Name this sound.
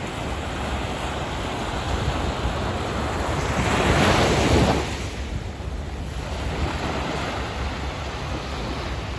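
waves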